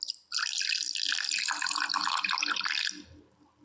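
Milk poured from a small jug into a glass mixing bowl onto cream cheese and melted butter. A couple of brief splashes come first, then a steady splashing pour from about half a second in, which stops about three seconds in.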